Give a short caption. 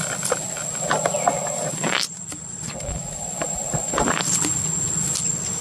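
Scattered light taps and scuffs of macaques moving about on rock, over a thin steady high insect drone.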